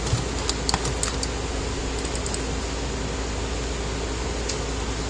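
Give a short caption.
Steady hum and hiss of workshop room noise, with a few small clicks and taps from handling wire and tools on a workbench during soldering.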